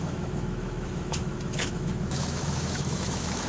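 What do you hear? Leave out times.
Boat motor running steadily.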